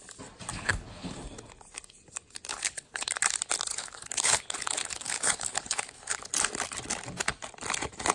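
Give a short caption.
A trading-card pack's wrapper crinkling and tearing as it is ripped open by hand.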